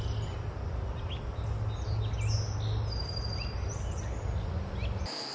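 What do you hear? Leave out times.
Outdoor ambience: scattered bird chirps over a steady low rumble.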